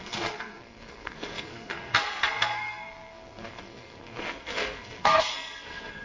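Freshly poured cast iron castings being knocked out of a sand mould and struck against a steel frame: a series of knocks and clangs, the loudest about two and five seconds in, each with a brief metallic ring.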